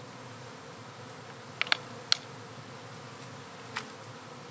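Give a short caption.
Swarm of honeybees buzzing steadily in the air.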